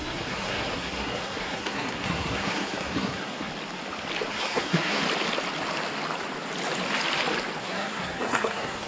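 Small waves washing steadily against shoreline rocks, with a few faint splashes.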